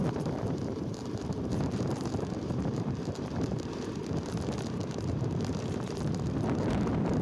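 Steady wind buffeting the microphone while travelling along a rough road, a dense low rush with no clear engine tone.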